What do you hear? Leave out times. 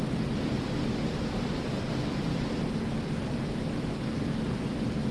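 Steady low rumbling background noise with a faint constant hum.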